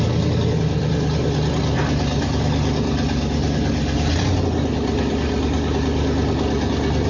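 An engine running steadily at idle, starting abruptly and holding an even, low pitch.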